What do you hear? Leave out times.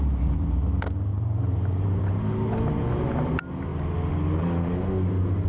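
BMW E36 M3's straight-six engine running on track.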